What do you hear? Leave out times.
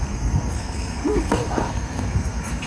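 Tennis racket hitting the ball and the ball bouncing on a hard court: a few sharp, widely spaced knocks.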